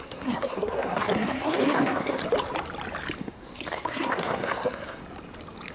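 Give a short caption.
Canoe paddle strokes in river water.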